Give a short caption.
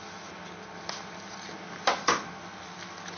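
Metal spoon mixing raw lamb mince and spices in a bowl.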